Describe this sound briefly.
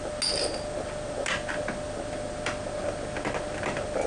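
Scattered small metallic clicks and taps from a screwdriver and screws being handled on an LCD monitor's sheet-metal chassis.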